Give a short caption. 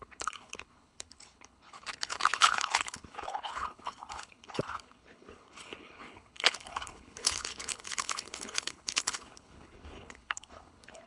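Close-up crunching and chewing of a chocolate-coated Pepero biscuit stick with nut pieces.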